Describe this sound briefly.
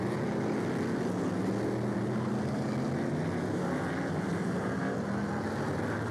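A pack of BriSCA F1 stock cars racing round the oval, their big V8 engines running together in many overlapping, repeatedly rising engine notes as the cars accelerate.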